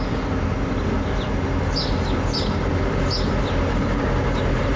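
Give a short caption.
Norfolk Southern GP38-2 diesel locomotive, its EMD 16-645 two-stroke V16 engine running as the unit approaches on its own, growing steadily louder as it draws near. Birds chirp in short bursts over it.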